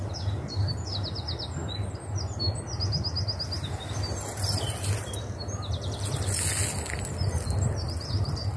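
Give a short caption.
Small songbirds singing outdoors: many quick chirps and rapid repeated trills overlapping throughout, over a steady low hum.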